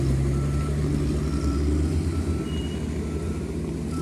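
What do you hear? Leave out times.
Diesel wheel loaders working a stockpile, engines running with the load rising and falling several times.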